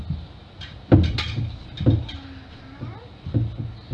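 Bread dough being kneaded by hand in a glazed clay kneading bowl while butter is worked into it: three dull thumps as the dough is pressed and folded against the bowl, the loudest about a second in.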